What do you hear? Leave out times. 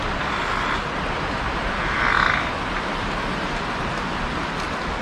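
Forest ambience: a steady rush of wind through pine trees.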